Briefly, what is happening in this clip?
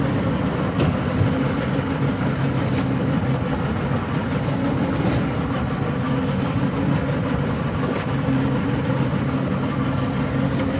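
Motorboat engine running steadily under way, over a continuous rush of wind and water.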